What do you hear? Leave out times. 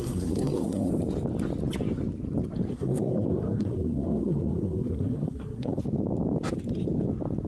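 Wind rumbling on the microphone over open water, with small waves lapping at the boat's hull.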